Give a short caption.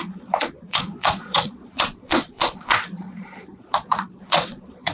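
Small neodymium magnetic balls clicking sharply as they snap together and onto a magnet-ball build.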